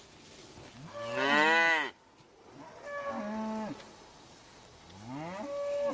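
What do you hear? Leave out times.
Cattle mooing close by.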